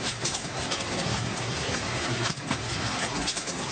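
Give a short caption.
Early Aermotor eight-cycle hit-and-miss pumping engine running, working a walking beam and a cast-iron pitcher pump, under a steady broad hiss.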